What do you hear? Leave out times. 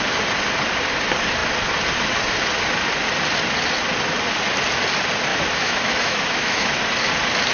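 Steady hiss and hum of a C-17 transport aircraft running on the flight line.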